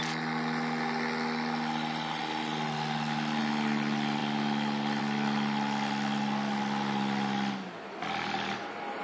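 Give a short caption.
Antique tractor engine working hard under load while dragging a weighted pulling sled.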